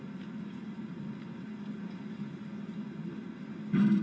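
Steady low rumbling background noise with no clear pitch or rhythm, in a pause between spoken phrases.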